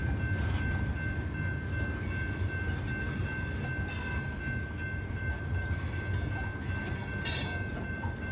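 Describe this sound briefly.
Loaded freight train of coal hopper cars rolling slowly past, with a low rumble and a steady high squeal from the wheels on the rails.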